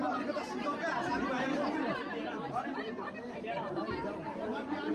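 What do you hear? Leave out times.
A crowd of many people talking at once, a dense overlapping chatter with no single voice standing out.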